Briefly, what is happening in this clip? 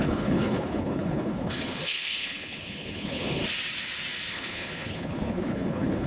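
Preserved train moving off, with a steady rumble of coaches and running gear.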